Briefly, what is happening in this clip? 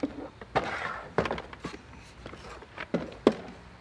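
Irregular thunks and knocks, some in short clattering clusters, from a plastic ride-on toy jeep being turned over and shifted by hand.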